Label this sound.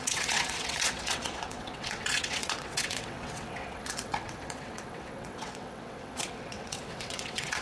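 foil wrapper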